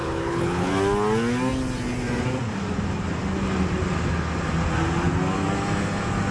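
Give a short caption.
1983 Polaris Cross Country Indy snowmobile's two-stroke engine, an SLP 404 big bore breathing through K&N filters, running under way with its pitch rising and falling again and again as the throttle is worked.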